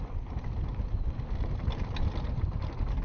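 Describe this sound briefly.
Downhill mountain bike rolling fast down a dirt trail: tyres on the dirt with a low rumble and the bike rattling over bumps.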